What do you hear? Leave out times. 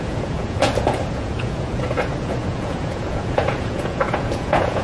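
Irregular small clicks and taps of a bag's detachable leather strap and its clasp being handled, as someone struggles to fasten the strap back onto a small pouch.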